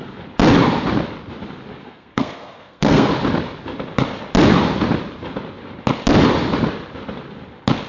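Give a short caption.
Celtic 'Purple Plums' multi-shot firework cake firing.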